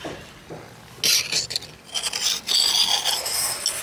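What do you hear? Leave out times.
Rubbing and scraping from hands handling small outboard water pump parts close to the microphone, in several bursts.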